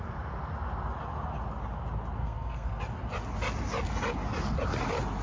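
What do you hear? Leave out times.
Blue Staffy (American Staffordshire terrier) whimpering: a few short high whines that fall in pitch.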